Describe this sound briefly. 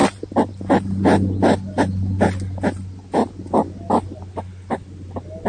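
European hedgehog sniffing and snuffling close to the microphone.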